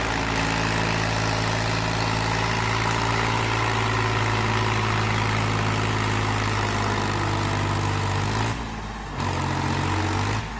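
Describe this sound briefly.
Diesel tractor engines running hard under load while hauling a loaded trolley through mud. First comes a Sonalika DI-50 RX.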